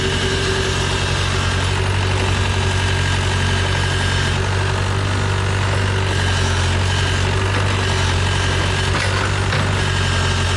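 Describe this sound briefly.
Compact crawler excavator's diesel engine running steadily as it digs and lifts wet mud. Several sharp knocks from the machine are heard over it.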